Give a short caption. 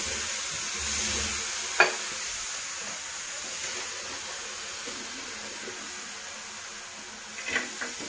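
Water heating in a pan on a gas stove, hissing steadily and slowly fading, as grated jaggery is added to start the syrup.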